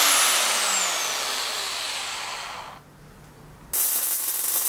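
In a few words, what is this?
electric drill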